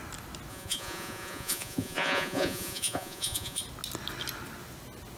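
Small metal clicks and ticks of a bolt action pen's clip and back cap being turned in the fingers while the clip is rotated to seat in its notch, with a louder click a little over one and a half seconds in and a run of light ticks after it.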